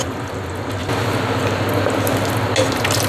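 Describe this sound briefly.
Tomato and eggplant minestrone simmering on low heat in a stainless steel pot.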